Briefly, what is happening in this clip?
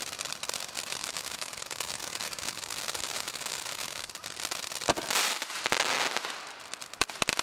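Consumer ground fountain firework spraying sparks with a steady hiss.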